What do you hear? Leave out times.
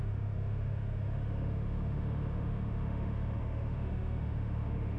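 Motor vehicle engine running steadily while driving on the road, a low drone with road rumble.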